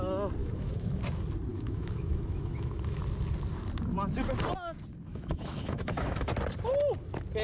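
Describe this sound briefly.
Electric onewheel with a SuperFlux hub motor climbing a steep dirt hill: a steady low rumble from the tyre on rough ground, with a few short grunts from the rider.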